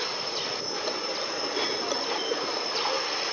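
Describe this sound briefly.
Outdoor forest ambience: a thin, steady high-pitched insect drone with faint, scattered short chirps.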